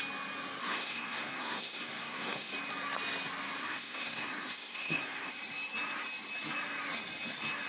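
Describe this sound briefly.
Vacuum cleaner running with a steady hum while its nozzle is drawn through a cat's fur.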